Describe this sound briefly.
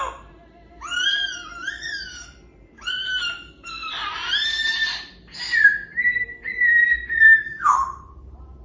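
Parrot whistling and chattering: a string of short calls that glide up and down in pitch.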